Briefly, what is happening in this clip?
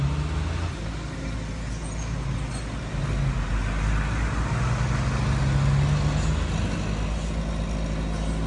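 Heavy diesel engine of earthmoving machinery running steadily.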